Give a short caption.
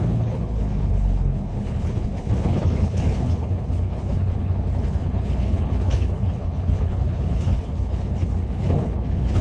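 Cabin sound of a MAZ-203 city bus under way: the engine's drone shifts in pitch as it pulls.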